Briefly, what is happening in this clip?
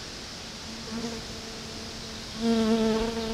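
A flying insect buzzing close to the microphone, over a steady hiss.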